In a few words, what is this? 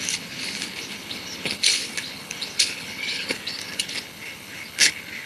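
branches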